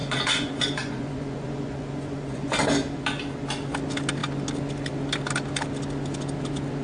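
Light metallic clicks and clinks as a steel exhaust header is handled, with one louder clunk about two and a half seconds in and quicker small clicks later, over a steady low hum.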